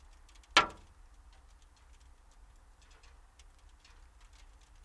Utena, Lithuania, water drops on windowsill
Melting water drops on windowsill